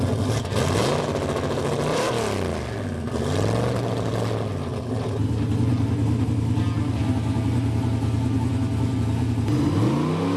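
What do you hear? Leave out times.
Turbocharged 6.0-litre aluminium LS V8 of a drag-built Monte Carlo running.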